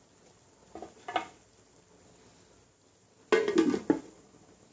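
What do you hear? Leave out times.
Large aluminium stockpot lid being handled: lifted off and set back on the pot, giving short metallic clanks and scrapes.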